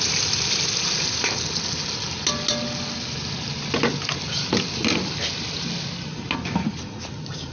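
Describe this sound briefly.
Food frying in oil in an open aluminium pressure cooker, a steady sizzle with a wooden spoon stirring and clicking against the pot.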